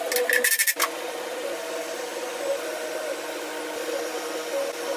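A quick run of ratchet-like clicks from a hand tool for about half a second, then a steady mechanical hum with a constant tone.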